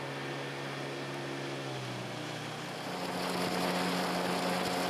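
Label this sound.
outboard motor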